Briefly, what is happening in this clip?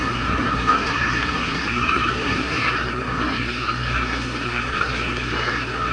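Charter fishing boat's engine running steadily, a constant low drone with a steady hiss over it and a few faint clicks.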